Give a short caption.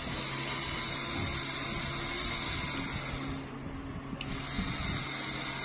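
Homemade mini drill, a small DC motor from an old DVD player driving a thin bit through a plastic gearbox, running free with a high whine.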